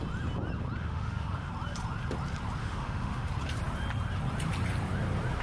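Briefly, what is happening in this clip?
Emergency vehicle siren in a fast yelp.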